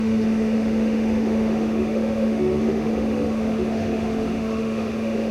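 Samsung Powerbot VR7000 robot vacuum running on carpet, heard faintly as a steady, unchanging hum.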